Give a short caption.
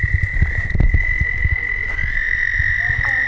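A cicada's loud, steady buzzing drone held at one high pitch.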